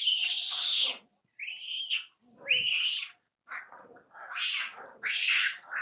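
Macaques screaming in a string of short, shrill, rasping calls, about six or seven in a row with brief gaps between them. These are distress screams from a young macaque being chased and harassed by others in its group.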